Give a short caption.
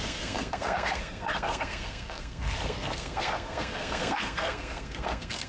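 Old seat-cushion foam being pulled and torn away from the metal seat pan it was glued to, a run of irregular short ripping and scraping strokes.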